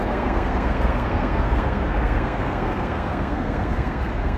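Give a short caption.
Steady rumble and hiss of passing vehicles.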